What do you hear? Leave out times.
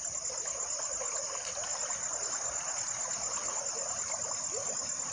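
Steady high chirring of insects over a faint trickle of stream water.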